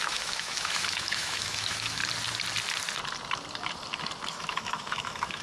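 A whole masala-coated fish deep-frying in hot oil: a steady sizzle full of small, rapid crackles and pops.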